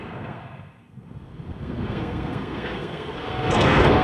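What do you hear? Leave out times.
Jet airliner engines.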